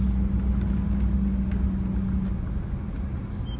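A car's engine running with a steady low hum, which eases off a little about two seconds in.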